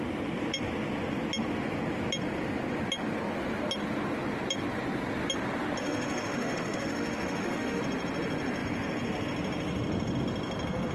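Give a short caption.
Audible pedestrian crossing signal ticking slowly and evenly, the wait signal, over steady street and traffic noise.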